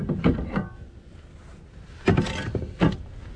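A series of sharp knocks and clunks: a short clatter in the first second, then four separate knocks in the second half, some with a brief ring.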